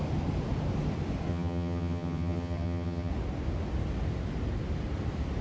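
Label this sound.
ocean surf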